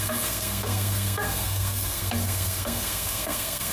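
Wooden spatula stirring and scraping diced pork and vegetables in a thick sauce around a non-stick wok, about six strokes, over a light sizzle. The sauce has cooked down and is caramelizing. A steady low hum runs underneath.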